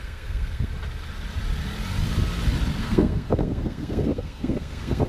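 Dodge Caliber pulling away, with engine and road noise and a rising note as it speeds up. From about three seconds in, wind buffets the microphone in uneven low gusts.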